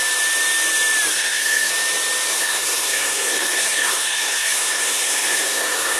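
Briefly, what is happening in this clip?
Electric angle grinder grinding welded joints on stainless steel tube, running in two long spells with a high, wavering motor whine under the grinding noise. Each spell ends with the whine dropping away as the disc spins down.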